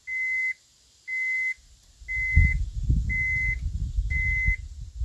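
A Honda Ridgeline's warning chime beeping steadily at about one beep a second, which is the truck's reminder that the door is open with the key on. About one and a half seconds in, low bass from the stereo starts up through the newly installed door speaker, which is being tested.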